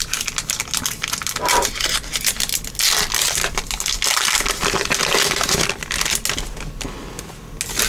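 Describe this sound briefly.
Foil booster-pack wrapper of a Yu-Gi-Oh! trading card pack being torn open by hand, crinkling and crackling.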